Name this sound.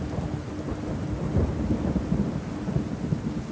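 rain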